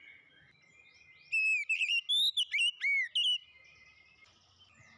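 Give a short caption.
Oriental magpie-robin singing.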